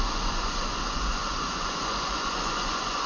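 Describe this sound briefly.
Steady rush of small surf waves washing up onto a sandy beach.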